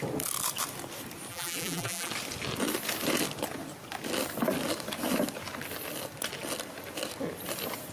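Irregular crackling and crunching of a dry, crumbly snack as young macaques pick pieces from the plates and chew them.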